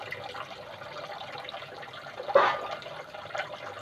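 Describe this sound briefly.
Steady trickle and splash of water running into a shallow fish pond, with a few brief louder splashes or knocks.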